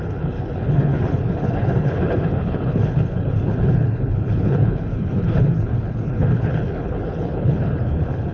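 Double-stack intermodal freight cars rolling past: a steady low rumble of steel wheels on rail that swells roughly once a second as the wheel sets go by, with a few faint clanks.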